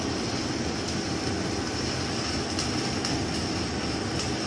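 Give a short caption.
Shielded metal arc (stick) welding arc burning steadily on an H11 hot-work tool steel ram during a multi-pass crack repair. It is an even hiss with small crackles throughout.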